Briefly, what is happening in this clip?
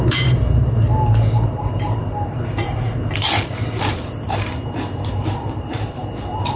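Close-miked eating: noodles being chewed, with a few sharp clicks.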